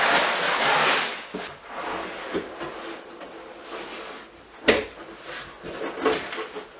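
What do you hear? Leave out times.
Scattered knocks and bumps of new wooden furniture being handled and set down.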